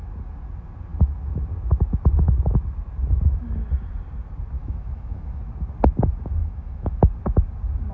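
Low, steady rumble of a car driving slowly, heard inside the cabin, with two clusters of short sharp knocks and thumps, the first about a second in and the second around five and a half seconds in.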